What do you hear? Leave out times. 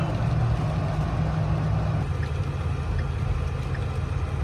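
Steady low engine and tyre drone inside a car's cabin while driving on a wet highway.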